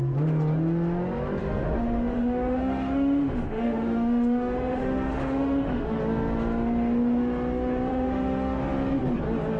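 Rally car's engine heard from inside the cabin, accelerating hard and shifting up through the gears. The pitch climbs steadily, then drops back at each of four upshifts.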